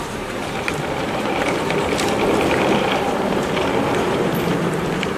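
Wheeled suitcase rolling across a wooden stage floor, a steady rumble that grows in the middle and eases off near the end, with a few sharp clicks.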